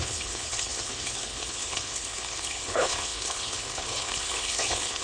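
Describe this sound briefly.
Diced onion sizzling in a little hot oil in a skillet as it is stirred with a slotted spoon.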